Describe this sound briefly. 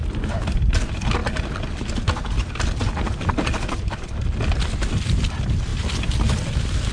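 Wind buffeting the camera microphone while a 2020 Specialized Pitch mountain bike rolls fast downhill over leaves, roots and dirt, with a steady rumble and many small rattles and knocks from the bike.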